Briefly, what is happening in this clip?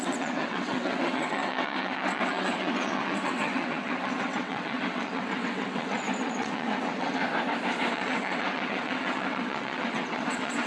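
Hunslet Austerity 0-6-0 saddle-tank steam locomotive approaching from a distance: a steady rushing sound of the engine working, with no clear separate exhaust beats.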